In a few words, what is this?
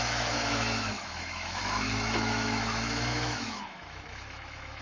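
backhoe engine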